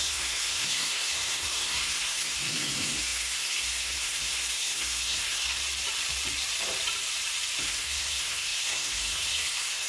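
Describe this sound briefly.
Freshly added raw diced pork sizzling in hot oil in a non-stick wok, stirred with a spoon.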